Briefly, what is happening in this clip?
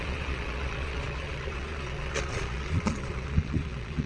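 Tractor diesel engine, the John Deere 5310's three-cylinder, running steadily as the tractor works in deep mud.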